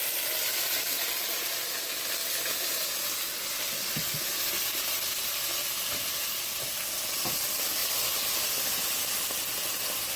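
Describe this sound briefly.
Blended raw pepita (pumpkin seed) paste frying in hot palm oil and vegetable oil in a pan: a sizzling hiss that starts loud as the wet paste meets the oil and slowly dies down.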